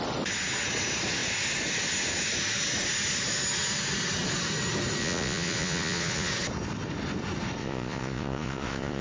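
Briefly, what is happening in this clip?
A-10 Thunderbolt II jets' twin General Electric TF34 turbofan engines running as the aircraft taxi: a loud, steady jet rush with a thin high whine.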